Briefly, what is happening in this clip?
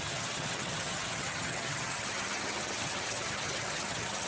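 Heavy rain falling steadily onto open ground, gravel and puddles, a constant even hiss of drops.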